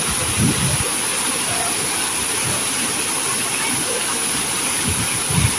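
Water pouring in a continuous ring-shaped curtain from an overhead fountain canopy and splashing into the tiled basin below: a steady hiss.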